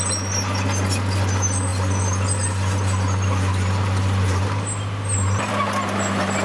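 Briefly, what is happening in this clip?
Caterpillar crawler bulldozer's diesel engine running under load while pushing earth and rock. The engine note shifts in pitch several times as the machine works.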